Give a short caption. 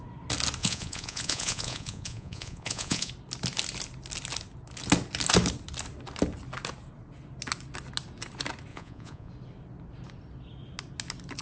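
Thin clear plastic packaging crinkling and rustling in irregular bursts as small wrapped items are handled and opened by hand, with a couple of quieter pauses.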